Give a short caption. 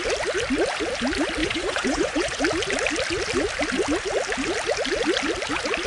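Aquarium water bubbling and gurgling steadily: a quick, dense run of small rising bubble blips over a hiss of moving water.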